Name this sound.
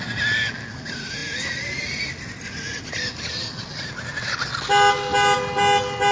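beeper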